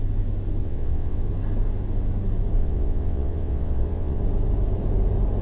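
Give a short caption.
Steady low rumble of outdoor background noise that stays at an even level, with no voices.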